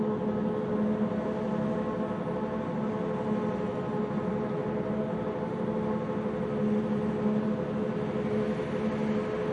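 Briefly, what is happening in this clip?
Self-propelled forage harvester chopping standing corn for silage and blowing it out its spout into a truck trailer beside it: a steady, loud machine drone with a hum of several held tones.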